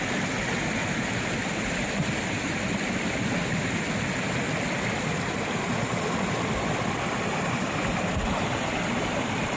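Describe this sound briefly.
Shallow river running over stones and riffles, a steady rush of water.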